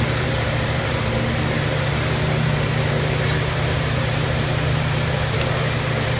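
A steady low mechanical hum, even in level throughout, with a few faint light clicks.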